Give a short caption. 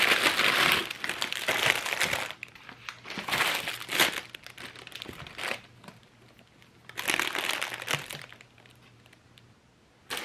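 Plastic grocery packaging and bags crinkling and rustling in irregular bursts as groceries are unpacked by hand from a bubble-wrap-lined delivery bag.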